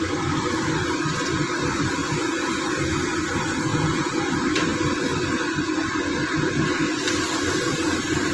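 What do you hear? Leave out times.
Coconut milk boiling in a wok, a steady bubbling hiss.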